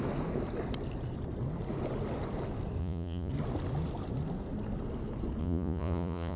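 Wind on the microphone over water lapping at a rocky shore, with a strong low gust right at the start. There is a single sharp click about half a second in.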